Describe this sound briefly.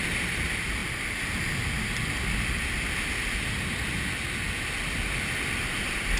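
Sea surf breaking and washing over coastal rocks: a steady wash with slow surges as the waves roll in, and a couple of brief low bumps.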